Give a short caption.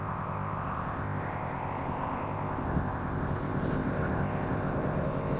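Motorcycle engine running while riding slowly, its pitch rising and falling as the throttle changes, over a steady rush of wind and road noise.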